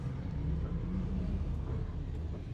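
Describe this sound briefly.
Bus engine and road rumble heard from inside a moving city bus, the engine note rising and falling as it accelerates and slows.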